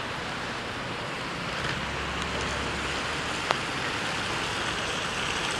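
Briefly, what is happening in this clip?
Snowy city street ambience: a steady hiss of traffic on wet, slushy roads.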